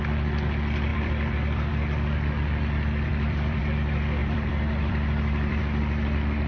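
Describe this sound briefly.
Diesel engine of a moored fishing trawler running at a steady idle: a loud, constant low hum with several steady tones.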